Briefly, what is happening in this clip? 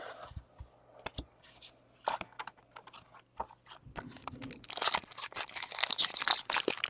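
Football trading cards and their clear plastic sleeves being handled.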